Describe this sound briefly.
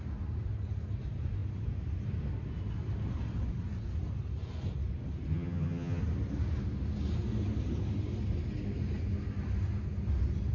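Norfolk Southern freight train's hopper and gondola cars rolling past close by: a steady low rumble of steel wheels on the rails, with a few brief higher hissing stretches.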